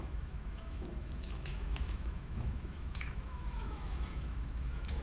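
Chewing a mouthful of rice and raw papaya leaves, with about five sharp, crisp clicks and smacks from the mouth; the loudest fall a little under two seconds in and about three seconds in.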